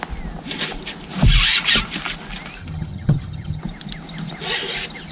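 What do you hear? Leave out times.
A few sudden thumps and knocks on a plastic sit-on-top fishing kayak, with short bursts of splashy, rustling noise, while an angler stands and fights a hooked muskie on rod and reel.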